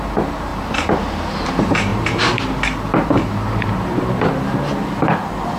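Light, irregular clicks and knocks of a puppy tussling with a knotted rope toy, its mouth and paws on the toy and on a towel-covered surface, over a steady low hum.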